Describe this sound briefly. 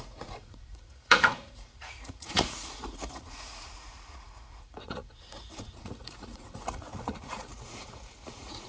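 A cardboard shipping box being opened by hand: packing tape slit and torn off in rough, ripping stretches.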